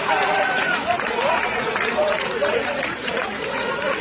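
Several men shouting and calling out to each other on an outdoor football pitch, their calls overlapping, with scattered short sharp knocks among them.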